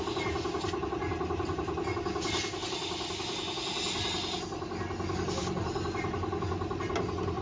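Air compressor running steadily, with a spray gun releasing air in hissing bursts, the longest from about two and a half to four and a half seconds in.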